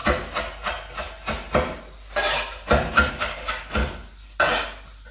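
Kitchen knife chopping fresh wild herbs (stinging nettle tips, ground ivy, garlic mustard) on a wooden cutting board: a quick, uneven run of knocks, several a second, that stops shortly before the end.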